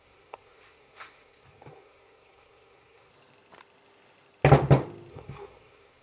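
Handling knocks from a diesel cylinder head being moved on the workbench. A few light clicks come first, then a burst of loud metal clunks about two-thirds of the way through, with a brief ringing and a couple of smaller knocks after.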